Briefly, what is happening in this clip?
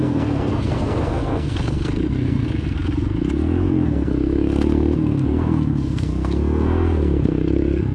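Small Kawasaki KLX dirt bike's single-cylinder four-stroke engine being ridden hard, its pitch constantly rising and falling as the throttle is opened and backed off.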